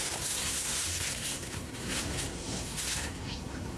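Dry fallen leaves rustling and crunching in irregular bursts as a dog noses through them.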